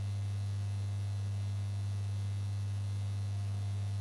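Steady electrical mains hum: a constant low tone with a fainter overtone above it.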